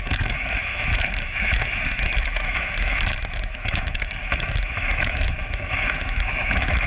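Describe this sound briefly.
Dog sled running over packed snow: the runners hiss and scrape steadily, the sled knocks and rattles over bumps, and wind rumbles low on the microphone.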